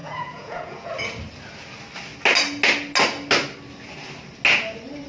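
A cooking utensil knocks sharply against cookware four times in quick succession, about three a second, then once more a second later, while fried noodles are scooped from a frying pan onto a plate. Lighter scraping and clinking of the noodles being moved comes before the knocks.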